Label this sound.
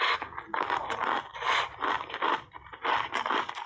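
ice chewing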